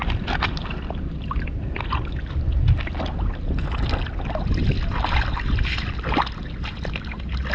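River water splashing and sloshing in short irregular bursts, as hands and feet move through the shallows, over a steady low rumble of wind on the microphone.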